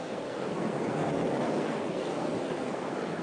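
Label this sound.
ocean waves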